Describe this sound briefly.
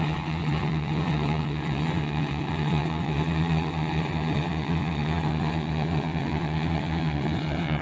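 Tractor engine running steadily while pulling a combined straw mower and round baler, which adds its own machinery drone.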